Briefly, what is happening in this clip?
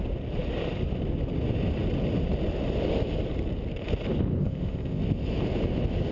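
Wind rushing and buffeting the microphone of a helmet-mounted camera on a skier going downhill.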